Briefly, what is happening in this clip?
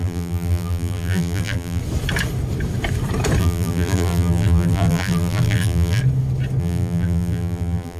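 Car running slowly along a rough dirt road, heard from inside the cabin.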